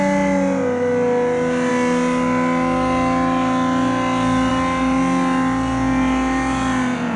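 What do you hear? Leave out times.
Formula One cars' turbocharged V6 hybrid engines running at speed on track, the pitch rising and falling with acceleration and gear changes.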